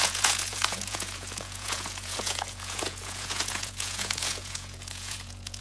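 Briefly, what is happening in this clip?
Bubble wrap and brown plastic packing tape crinkling and rustling as hands pull them off a parcel.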